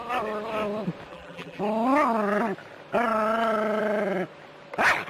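A dog crying out in three long, drawn-out whining cries, the second rising and then falling in pitch, the third held steady, followed by a short sharp yelp near the end.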